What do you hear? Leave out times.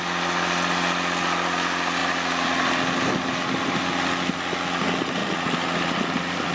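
Massey Ferguson 1200 articulated tractor's six-cylinder diesel engine running steadily under load while pulling a semi-mounted plough through the soil.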